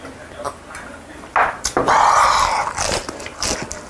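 Close-miked eating: a man biting and chewing food, with small crunchy clicks. About one and a half seconds in there are two sharp clicks, then a breathy rush of air lasting about a second.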